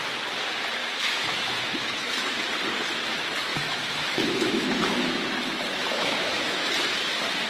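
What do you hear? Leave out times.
Steady splashing and rushing water from a child kicking and paddling in an indoor swimming pool.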